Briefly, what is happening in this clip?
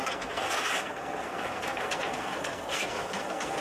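Cab ride on the footplate of a Corpet-Louvet 0-4-0 steam tank locomotive under way: a steady din of wheels clattering over the rails and the cab rattling and clanking, with many sharp knocks throughout.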